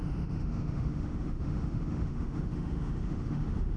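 Honda Africa Twin CRF1000L's parallel-twin engine running at a steady cruising speed on a dirt road, with wind rush over the helmet-mounted microphone.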